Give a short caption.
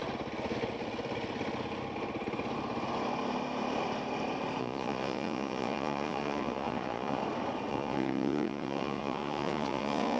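Enduro dirt bike engine running and revving up and down continuously while being ridden over rock and sand, heard from a helmet-mounted camera.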